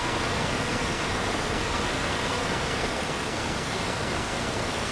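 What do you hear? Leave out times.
Steady loud hiss of static with a few faint steady tones under it, unchanging throughout, with no speech or other events.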